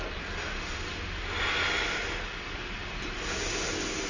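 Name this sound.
breathing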